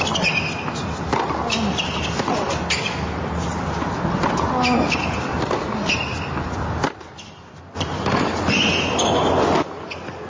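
Tennis rally: racquets striking the ball back and forth about once a second, each hit a sharp pop, over a steady murmur of the arena crowd.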